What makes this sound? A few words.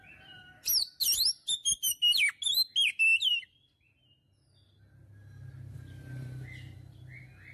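magpie-robin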